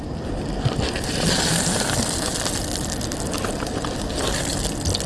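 Batter and oil sizzling in a small frying pan on a canister camp stove while a spatula works under a fish pancake and folds it over. The sizzle swells about a second in and then eases, with a few light clicks of the spatula.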